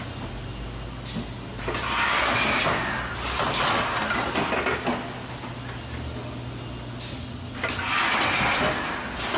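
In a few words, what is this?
thermoforming machine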